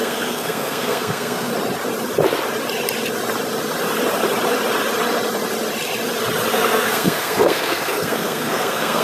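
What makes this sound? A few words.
diesel engine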